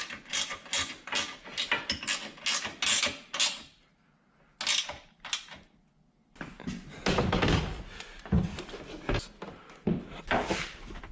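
Ratcheting wrench clicking in quick regular strokes, about three a second, as a bolt is tightened through a metal frame piece. After a pause of a few seconds come irregular knocks and thuds as the UTV's plastic roof and frame are handled.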